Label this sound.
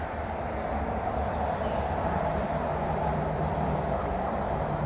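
engine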